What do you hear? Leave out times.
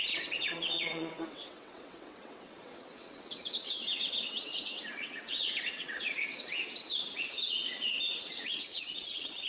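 Birds chirping.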